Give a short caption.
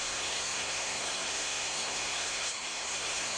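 Transall C-160's turboprop engines and propellers running steadily, heard inside the cockpit: a loud, even drone with a high whine.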